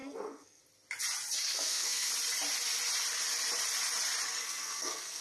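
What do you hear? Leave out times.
Garlic frying in oil in a large aluminium wok, a metal spatula scraping it.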